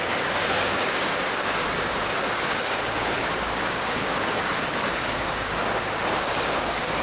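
Steady rush of wind and choppy river water, with a low engine drone underneath as a harbour ferry passes close by.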